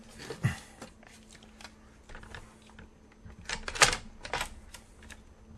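Plastic clicks and taps as the battery cover of an iRobot Roomba 692 is handled and fitted back onto the robot's underside, with a cluster of sharper clicks about three and a half seconds in.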